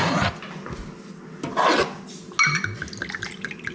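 Kitchen clatter while mixing a drink: a short rush of noise at the start and another about two seconds in, then a sharp clink with a brief ring, followed by light taps and clicks.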